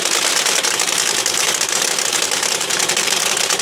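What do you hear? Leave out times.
Supercharged fuel altered drag car's engine idling on the starting line with a fast, harsh crackle.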